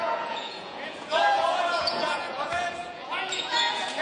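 Basketball game play in a large gym: a basketball bouncing on the hardwood court, a few low thumps around the middle, under players' and spectators' voices calling out.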